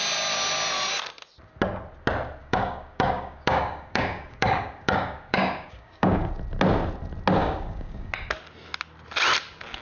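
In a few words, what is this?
power drill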